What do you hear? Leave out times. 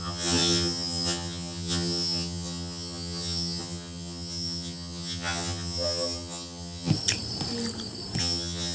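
Crickets chirping steadily in a high, pulsing trill, with close mouth-and-hand eating sounds: chewing and soft clicks of rice and curry eaten by hand, picked up by a lapel microphone.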